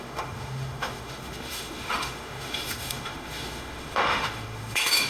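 Soft knocks and rubbing as a truck bumper is handled and lifted, then a loud clunk about four seconds in and two sharp metallic clinks with a brief ringing near the end.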